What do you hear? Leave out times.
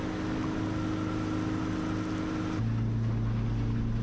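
A boat's outboard motor running steadily.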